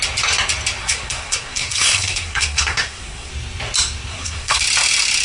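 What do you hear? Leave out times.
Ratcheting hand tool clicking in quick runs as the chainguide's ISD mounting bolts are given their final tightening, with a few louder knocks in between.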